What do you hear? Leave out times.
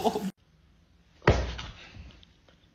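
A grey pit bull-type dog and a man vocalizing face to face with growls and grumbles.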